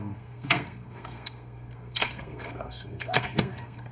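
Scattered sharp metallic clicks and clinks of hand tools and a socket being handled during an engine teardown, thickest near the end, with one brief high ring about three seconds in, over a low steady hum.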